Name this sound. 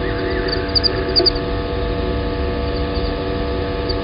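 animal call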